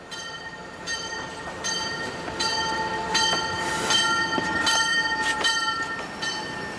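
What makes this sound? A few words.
crossing bell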